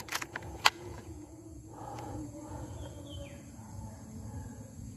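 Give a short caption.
Birds calling over a low steady rumble, broken by scattered sharp clicks and knocks.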